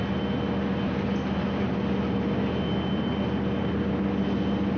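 Steady mechanical hum with a faint high whine running underneath, unchanging throughout.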